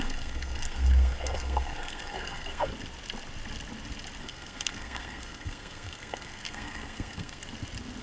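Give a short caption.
Underwater ambience heard through a diving camera's housing: faint water noise with scattered sharp clicks.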